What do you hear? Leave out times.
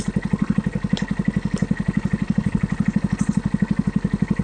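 Custom Yamaha Blaster quad's swapped-in Suzuki 500cc twin-cylinder motorcycle engine idling steadily, with an even, fast exhaust pulse.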